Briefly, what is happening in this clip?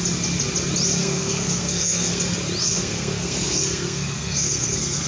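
Outdoor ambience.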